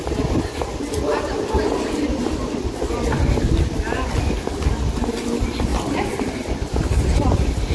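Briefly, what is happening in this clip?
Street ambience: passers-by talking.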